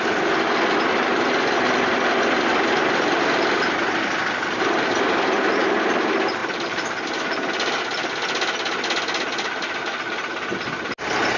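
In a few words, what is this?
boat engine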